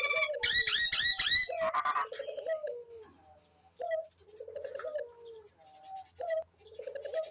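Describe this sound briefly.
Nias hill myna calling.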